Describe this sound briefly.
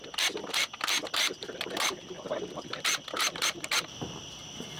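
Cordless impact driver backing out the oil pan bolts of a 2.3L EcoBoost engine in a dozen or so short, sharp bursts.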